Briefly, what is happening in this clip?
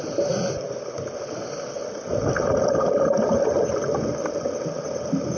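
Scuba diver breathing through a regulator underwater.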